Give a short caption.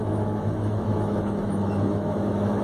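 New Holland RG140 motor grader's diesel engine running steadily under load as the grader works, heard from inside the cab, its pitch dipping and rising slightly a few times.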